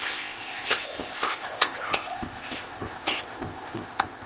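A metal spatula stirring raw rice grains around a kadhai in hot oil with cumin seeds, with irregular scrapes and clicks against the pan over a light steady sizzle. This is the sautéing stage of jeera rice, before water goes in.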